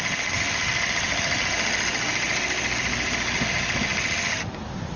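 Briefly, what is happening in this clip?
Bosch ASB 10.8 LI cordless grass shear running: its small electric motor and reciprocating blades make a steady whine as it trims grass.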